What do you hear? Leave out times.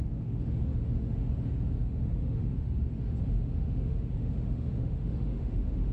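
Steady low rumble of a vehicle's engine and road noise heard from inside the cabin while driving.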